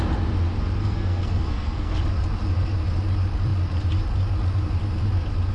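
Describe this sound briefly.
Steady low wind rumble on the microphone of a moving bicycle.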